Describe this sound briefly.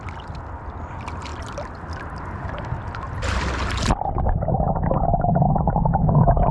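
Shallow creek water splashing and trickling around hands holding a golden trout at the surface.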